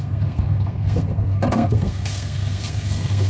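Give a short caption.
Tap water running into a stainless steel kitchen sink in two long stretches while things are rinsed under it.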